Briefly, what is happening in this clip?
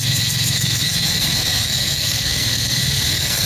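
Steady chorus of insects with a fast pulsing high buzz and a thin steady whine.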